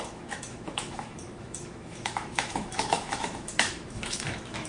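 Wet slime being squeezed and handled in a clear plastic bowl, with an irregular run of small clicks and crackles.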